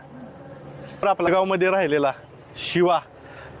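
A man speaking in short phrases, with a steady background hiss outdoors in the pauses.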